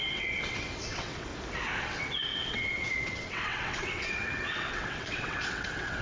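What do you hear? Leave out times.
A group of crimson rosellas calling: many short, level whistled notes overlapping one another.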